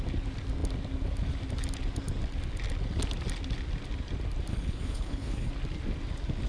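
Heavy wind buffeting the microphone of a camera on a moving bicycle: a loud, gusty low rumble with a few faint clicks and knocks. A faint steady hum fades out about two seconds in.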